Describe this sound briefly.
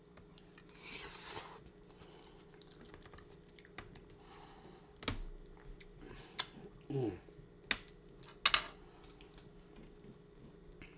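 A person eating spicy black bean noodles close to the microphone: wet chewing and slurping.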